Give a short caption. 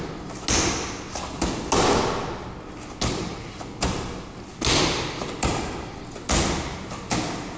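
Heavy medicine ball thrown back and forth between two partners at a fast pace.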